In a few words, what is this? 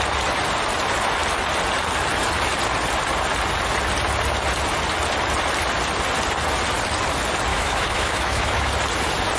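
rain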